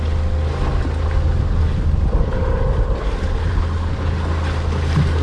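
Boat engine running steadily at low revs, with wind buffeting the microphone and water noise around the hull.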